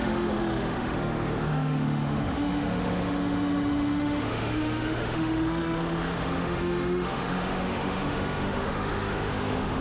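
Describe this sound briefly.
Race car engine lapping a short oval under power. Its pitch climbs slowly along each straight, falls away off the throttle into the turns.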